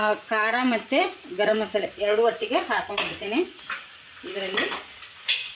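Chopped onion and tomato frying in oil in a pan, stirred and scraped with a steel spoon as spice powders are added, with a few sharp clicks of the spoon on the pan. A person's voice talks over it for most of the time, pausing about two thirds of the way through.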